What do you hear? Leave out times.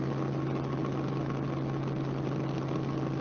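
Robinson R44 helicopter in flight, heard from inside the cabin: the steady drone of its six-cylinder piston engine and rotors.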